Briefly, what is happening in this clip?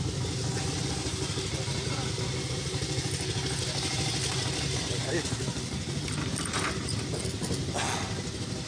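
Zündapp KS 750 sidecar motorcycle's flat-twin boxer engine idling steadily.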